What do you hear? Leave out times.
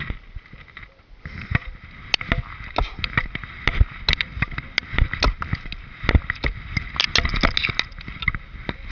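Sharp knocks and thuds of an axe and a wooden springboard against a frozen standing log.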